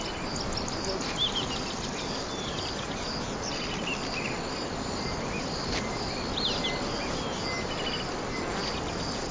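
Bush ambience: insects chirring in a steady, regular pulse, with a few short, high bird chirps now and then.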